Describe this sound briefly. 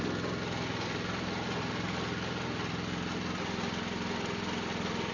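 Small gasoline engine of a rear-tine rototiller running steadily under load as its tines churn the soil.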